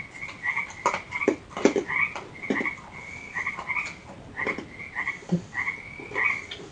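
Frogs calling outside: a run of short croaks at one steady pitch, about two or three a second, going on throughout.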